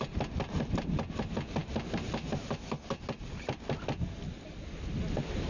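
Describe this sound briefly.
A steel cleaver chopping garlic cloves on a wooden cutting board.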